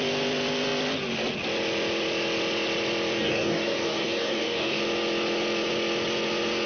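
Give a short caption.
Alfa Romeo 159 Alfetta's supercharged straight-eight racing engine running hard.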